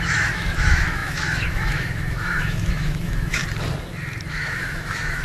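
Crows cawing over and over, harsh calls coming about one or two a second, with a steady low rumble underneath.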